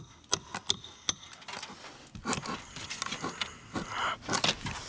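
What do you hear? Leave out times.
A hammer striking a steel cat's paw nail puller to dig old nails out of rotted wooden fascia.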